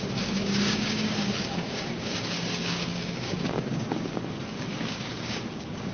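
Double-decker bus's engine running steadily as the bus drives through city traffic, heard from inside on the upper deck: a low engine hum that shifts a little in pitch, under a constant rush of road and wind noise.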